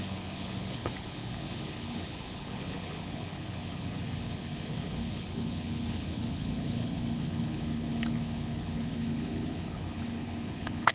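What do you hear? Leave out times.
Outdoor summer ambience.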